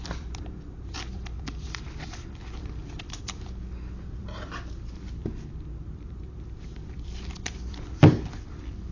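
Handling of a trading card in plastic: soft rustles and small clicks as the card is slid into a clear sleeve and a hard plastic holder, with one louder thump about eight seconds in.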